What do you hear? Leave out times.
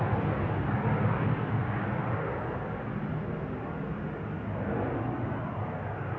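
Bombardier Challenger 300's twin Honeywell AS907 turbofans at takeoff thrust as the jet accelerates down the runway, a loud rushing jet noise.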